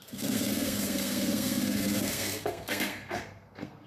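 Jack industrial sewing machine running at speed for about two seconds, stitching a short seam, then stopping, followed by a couple of short clicks.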